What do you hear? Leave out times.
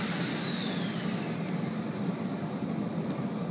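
Steady loud rushing of steam from a mochi-rice steamer, forced up through stacked wooden steaming boxes.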